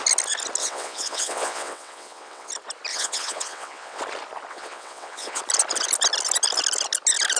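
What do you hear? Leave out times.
Leafy tree branches rustling and crackling as they are pruned with loppers and pulled away.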